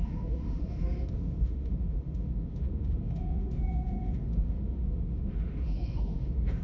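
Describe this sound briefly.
Steady low rumble inside an Airbus A320neo passenger cabin, from the engines and airframe, with a faint steady hum over it. Faint voices of other passengers come and go over the rumble.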